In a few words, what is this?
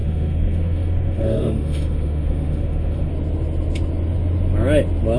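car engine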